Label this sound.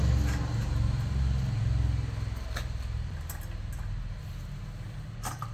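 rooster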